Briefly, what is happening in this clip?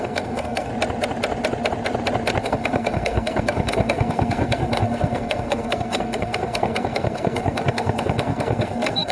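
Electric sewing machine stitching a strip of lace onto fabric, its needle running in a fast, even rhythm of strokes with a steady motor hum.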